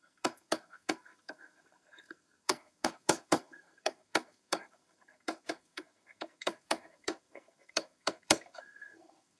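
Pen stylus tapping and clicking on a graphics tablet while words are handwritten: irregular sharp clicks, two or three a second, with faint scratching between. A man's voice starts just at the end.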